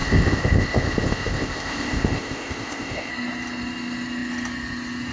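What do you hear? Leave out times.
A motor runs steadily under the whole stretch, with a constant high whine and a lower hum, and irregular low thumps and rumbles over it.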